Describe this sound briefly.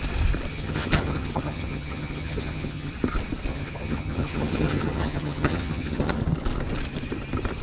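Mountain bike rolling down a dry, leaf-covered dirt singletrack: steady tyre and trail noise with a low wind rumble, broken by many sharp clicks and rattles as the bike jolts over roots and rocks.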